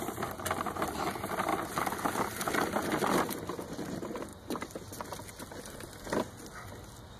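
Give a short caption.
Dry leaf litter rustling and crunching under a toddler's feet, with scattered knocks and rattles from a plastic toy truck being pushed over the ground.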